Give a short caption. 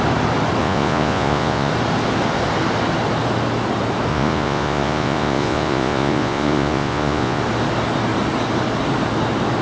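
Steady outdoor background noise with a low hum, like road traffic in the distance.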